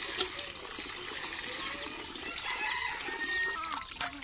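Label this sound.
water splashing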